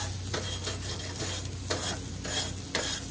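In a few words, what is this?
grill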